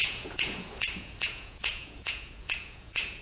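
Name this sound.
clicks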